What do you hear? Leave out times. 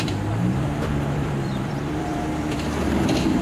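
Suzuki Jimny's engine running at low revs while crawling over a dirt mound.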